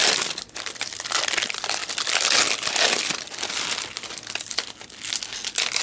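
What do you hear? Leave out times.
Foil wrappers of Bowman Chrome trading-card packs being torn open and crinkled, one pack after another, in repeated bursts of crackling with brief pauses between them.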